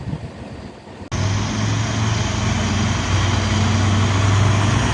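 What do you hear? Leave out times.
A DB Class 642 Desiro diesel multiple unit running through the station and passing close by.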